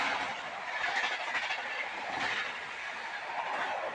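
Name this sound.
train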